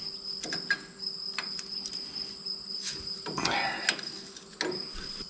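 Crickets chirring steadily in a high tone, with a few faint sharp clicks of a line wrench working a hydraulic line fitting.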